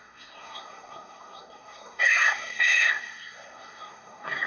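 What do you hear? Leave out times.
A voice giving four short calls in two pairs, each call falling in pitch.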